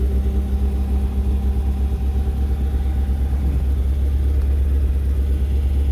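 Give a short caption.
1971 MGB GT's 1.8-litre B-series four-cylinder engine idling steadily as it warms up after a cold start, heard from inside the cabin.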